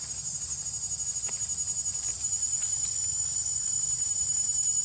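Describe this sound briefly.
Chorus of insects.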